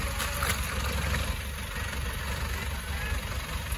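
A vehicle engine running steadily, a low rumble under an even noisy hiss.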